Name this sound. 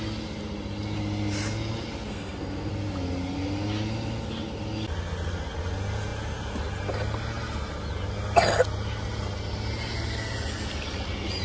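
engine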